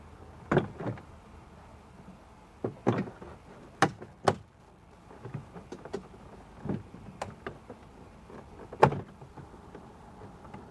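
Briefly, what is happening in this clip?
Plastic door trim panel on a Chevy Blazer's door being pried and pulled loose, giving about a dozen irregular sharp clicks and knocks.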